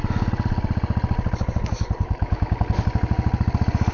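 Motorcycle engine running at low speed as the bike pulls away onto the road, its exhaust beat a steady, rapid, even pulse.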